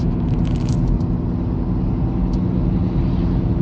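Steady low rumble of a car driving on an asphalt road, heard from inside the cabin: engine and tyre noise at a constant speed.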